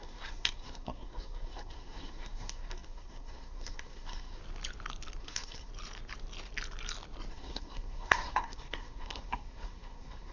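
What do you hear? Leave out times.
A person chewing crunchy shrimp tempura close to a clip-on microphone, with irregular crisp crunches through steady chewing.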